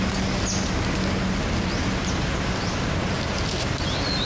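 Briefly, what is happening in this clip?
Outdoor ambience.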